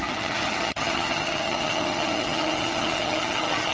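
New Holland LS180 skid-steer loader's diesel engine running steadily under power. The sound breaks off for an instant about a second in.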